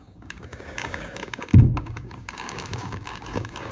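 Motorcycle helmet being handled and squeezed by hand: the shell, foam liner and padding give irregular clicks, creaks and rustles as the shell is flexed to feel for crash damage, with one dull knock a little under two seconds in.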